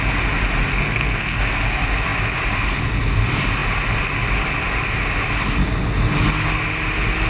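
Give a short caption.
Sport motorcycle under way on a road.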